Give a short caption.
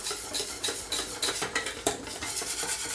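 Wire whisk beating a wet grated-potato pancake mixture in a stainless steel bowl, its wires clinking and scraping against the metal sides in quick, repeated strokes.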